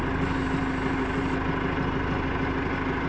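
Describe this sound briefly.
Massey Ferguson 375 tractor's diesel engine running steadily to power a tractor-mounted post banger.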